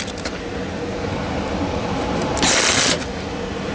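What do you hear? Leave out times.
Ridgid cordless impact driver with a long extension bit rattling on the screws of an HVAC unit's sheet-metal panel. It runs in three short bursts.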